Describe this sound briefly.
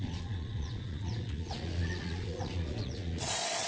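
Chickens clucking and chirping faintly, with a few soft clicks.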